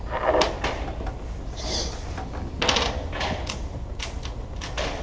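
Dominoes clicking and knocking against each other and on a wooden table, in scattered short taps several times over.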